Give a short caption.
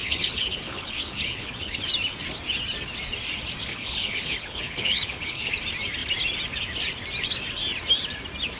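Several songbirds singing over one another in a continuous chorus of quick, high chirps and trills.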